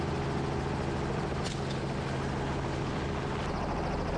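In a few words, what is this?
helicopter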